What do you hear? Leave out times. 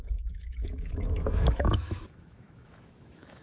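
Muffled underwater rumble and water sloshing, picked up by a camera held submerged in a pond, with scattered clicks and knocks against the housing.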